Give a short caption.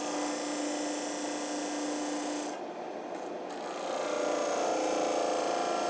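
A 12-inch Central Machinery disc sander runs with a shop vac attached to its dust port, while wood is pressed against the coarse-grit disc.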